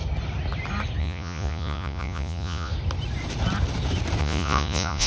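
Small birds chirping in the background over a steady low rumble, with a few sharp rattles and scuffs, the loudest about five seconds in, as an owl flaps its wings against wire fencing.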